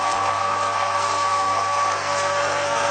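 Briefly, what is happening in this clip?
Small electric wort pump running steadily while recirculating the mash, giving a constant high whine.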